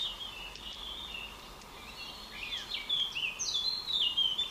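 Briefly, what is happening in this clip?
Magpies calling in about five bouts of rapid, high, clustered notes.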